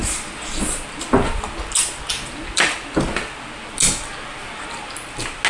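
Close-up eating sounds of a person eating with his fingers: scattered wet mouth clicks and smacks from chewing and taking food from the fingers, with a sharper smack near the end.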